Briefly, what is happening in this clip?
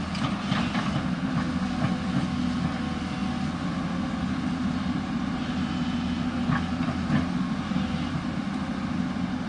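Hyundai 220 crawler excavator's diesel engine running steadily under working load while the bucket digs into the hillside.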